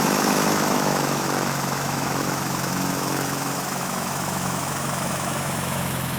Sports airplane starting and landing
Kirchheim, Germany, 19 March 2014